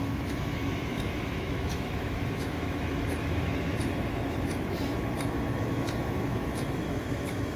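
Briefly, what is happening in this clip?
Steady distant city traffic rumble heard from high above the streets.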